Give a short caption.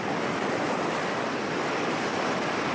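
Sea surf breaking on a sandy beach.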